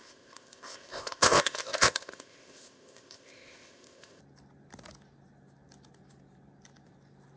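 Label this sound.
wrapper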